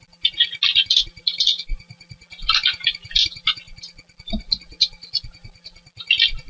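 Computer keyboard typing in short bursts of quick key clicks, with pauses between them.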